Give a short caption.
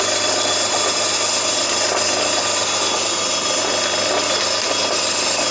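Metal lathe running steadily, a low mechanical hum with a few faint clicks.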